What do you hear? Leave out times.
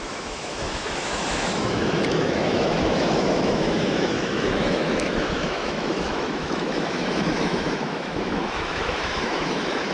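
Small sea waves washing and breaking on the shore.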